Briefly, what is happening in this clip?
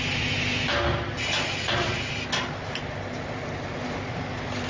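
Automatic bag-closing and labelling machine on a packing line running with a steady mechanical hum.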